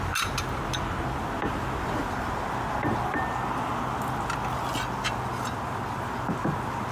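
A bag rustling near the start, then light clinks and taps as small plates are taken out and set down on a cloth-covered table, one with a short ring, over a steady background rush.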